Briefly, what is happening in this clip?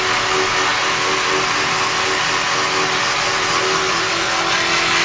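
Oral-B Genius 9000 electric toothbrush buzzing steadily while brushing teeth.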